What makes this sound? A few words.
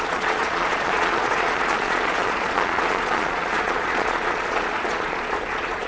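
audience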